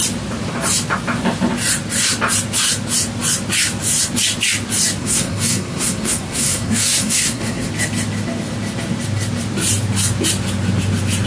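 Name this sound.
paintbrush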